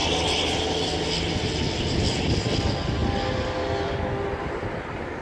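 A distant engine drone with a hiss over it, loudest at the start and fading away over a few seconds.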